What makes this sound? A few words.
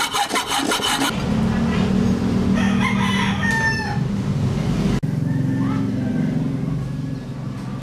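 metal sawing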